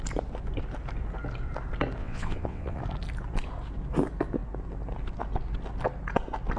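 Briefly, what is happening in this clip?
Close-up eating sounds: wet chewing and lip smacks, with several longer slurps of noodles and spicy broth.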